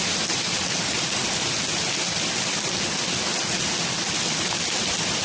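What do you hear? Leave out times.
Steady rain falling on a grassy lawn, bare soil and a concrete path: an even hiss with scattered drop ticks.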